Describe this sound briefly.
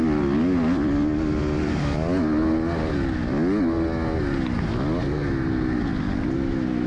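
KTM 250 SX-F single-cylinder four-stroke motocross engine, heard onboard, revving hard and dropping back over and over as the throttle is worked round the track.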